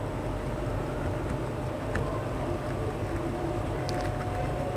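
A steady low mechanical hum like a bench fan or blower, with a few faint crackles as a hot soldering iron tip is worked over a flux-pasted BGA chip, scraping off old underfill glue.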